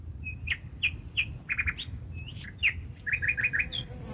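Bird chirping: a string of short, sharp chirps with two quick trills of repeated notes, one of three notes and a later one of about five.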